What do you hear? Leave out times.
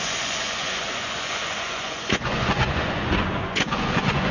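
Fireworks display: a steady crackling hiss broken by many sharp bangs of bursting shells, several coming in quick clusters.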